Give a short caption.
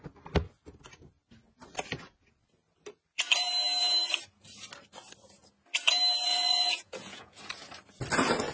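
A run of short, separate household handling sounds: items being cut, turned and set down on a counter, changing abruptly from one to the next.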